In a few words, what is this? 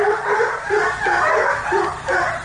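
dog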